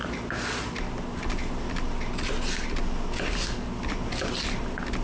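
Chef's knife cutting red bell pepper on a plastic cutting board: irregular sharp taps of the blade hitting the board, roughly once a second, with soft slicing strokes between.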